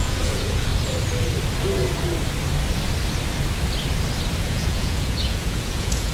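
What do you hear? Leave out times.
Birds calling outdoors.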